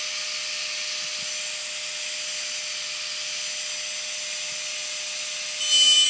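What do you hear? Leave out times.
Foredom flex-shaft rotary tool with a small burr running at a steady high whine while engraving glass.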